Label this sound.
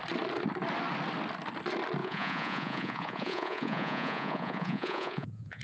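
ice cubes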